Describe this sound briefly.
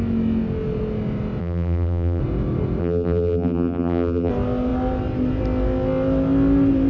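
Lamborghini Huracán Performante's V10 engine on its stock exhaust, driven hard: the engine note climbs steadily in pitch under acceleration and falls away again, with a few sudden upward jumps in pitch.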